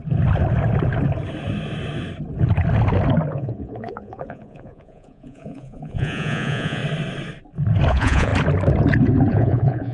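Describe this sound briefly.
A scuba diver's breathing through a regulator, heard underwater.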